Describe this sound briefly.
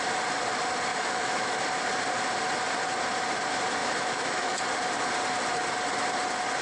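Suburban SF-30 RV furnace's blower motor running steadily with a constant hum, before the burner has lit.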